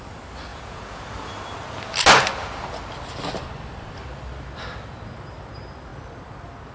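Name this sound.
swish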